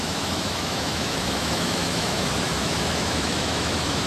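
Mountain river rushing over boulders and through rapids, a steady even sound of fast-flowing water.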